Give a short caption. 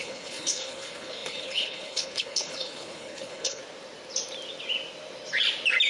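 Several downy eagle chicks calling from the nest: rapid, repeated high-pitched chirps and cheeps that come in clusters, over a faint steady hum.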